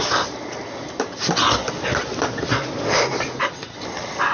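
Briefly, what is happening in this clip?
Two small dogs play-wrestling, panting and scuffling in short, irregular bursts.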